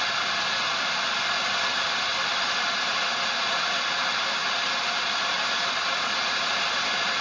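Compressed air hissing steadily from a hose nozzle into a clear-cased air-driven rotor spinning at speed, with faint steady tones under the hiss.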